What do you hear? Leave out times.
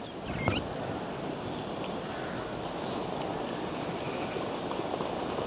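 Woodland birds singing: scattered short, high chirps and whistles over a steady outdoor hiss.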